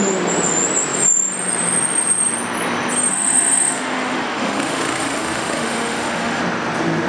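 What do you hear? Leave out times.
Double-decker diesel buses running along a street, the engine note rising and falling as they accelerate and change gear, over steady traffic noise.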